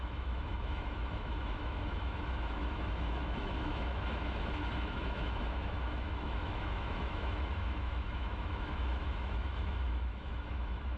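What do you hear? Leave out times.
Motorcycle on the move.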